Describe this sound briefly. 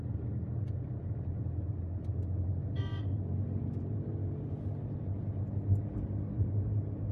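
A car driving on a road.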